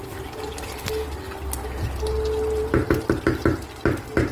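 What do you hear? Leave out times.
Wooden spatula stirring thick tomato stew with turkey pieces in an aluminium pot, wet and sloppy.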